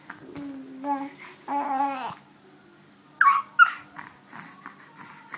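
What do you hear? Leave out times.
Infant babbling in pitched coos.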